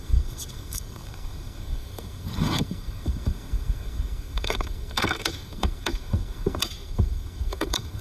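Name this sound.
display case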